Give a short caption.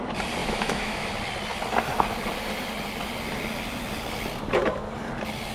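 Mountain bike rolling along a dirt trail strewn with dry leaves: steady tyre noise on the dirt.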